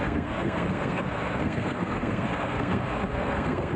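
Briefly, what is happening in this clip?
Steady running and rattling of a moving vehicle, heard from on board, with road noise throughout.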